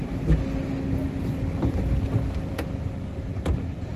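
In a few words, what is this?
machinery hum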